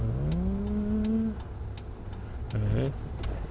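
Steady low drone of a manual light truck's engine and road noise inside the cab as it pulls away in third gear, with a light, regular ticking that fits the turn signal set for a lane change.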